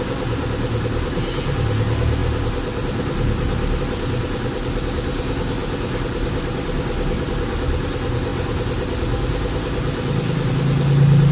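Steady low background hum with a constant faint tone, swelling briefly in low rumble about ten and a half seconds in.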